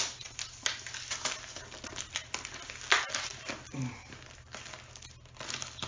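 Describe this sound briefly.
Parcel wrapping being crinkled and torn open by hand, in irregular rustles and rips; the parcel is very tightly wrapped and hard to get into.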